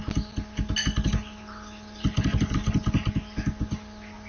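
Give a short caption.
Typing on a computer keyboard: two runs of quick keystrokes.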